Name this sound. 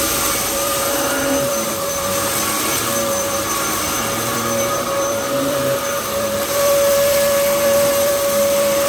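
vacuum cleaner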